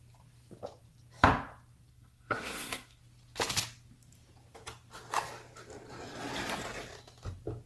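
Hands handling a cardboard pizza box: a thud about one and a half seconds in, then several scraping, rustling strokes of cardboard and paper as the plate and cup are moved off and the lid is lifted open, and a few light knocks near the end.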